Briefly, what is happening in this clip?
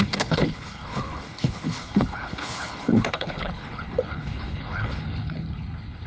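A run of irregular knocks and clatter as a smallmouth bass is landed by hand in a fishing boat.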